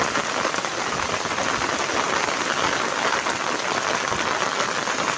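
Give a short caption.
Rain falling steadily on a concrete rooftop, an even hiss of many drops that holds without a break.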